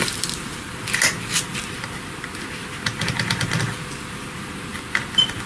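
Metal multimeter test probes clicking and scraping against solder joints and connector pins, a few faint separate taps with a louder click about half a second in and a quick run of clicks later. Near the end the meter gives a very short, high continuity beep as a probe touches a connected pin.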